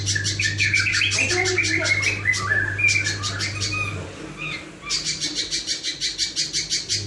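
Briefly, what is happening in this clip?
Caged little spiderhunter calling on and on.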